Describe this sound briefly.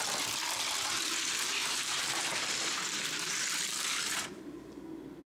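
Two Hot Wheels die-cast stock cars rolling down a gravity race track: a steady rushing whir of small wheels on the track.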